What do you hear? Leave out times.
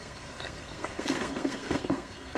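Cardboard box handled and turned over in the hands: scattered light clicks and scuffs.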